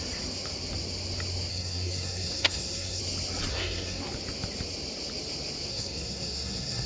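Steady high-pitched buzzing of cicadas in summer heat, with two sharp clicks, about two and a half seconds in and near the end, from handling the spinning rod and reel.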